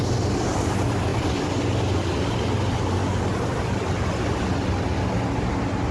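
Steady low drone of a passing ship's engine: a deep, unchanging hum with a faint higher tone over a constant hiss.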